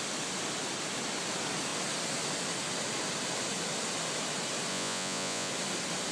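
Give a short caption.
Dawn Mist Falls pouring onto boulders at its base: a steady, unbroken rush of falling water, heard close enough that the spray reaches the listener.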